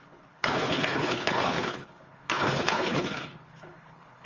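Hammer striking a wooden block laid across a new torque converter seal, driving it evenly into an A4RA automatic transaxle case. There are three loud blows about two seconds apart, each ringing on for about a second.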